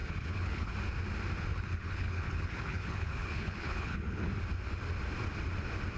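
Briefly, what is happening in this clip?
Sport motorcycle riding with wind rushing over the microphone and a low engine rumble.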